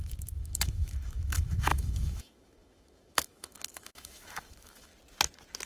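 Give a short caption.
Footsteps through forest undergrowth: scattered sharp snaps and crackles of twigs and dry leaves.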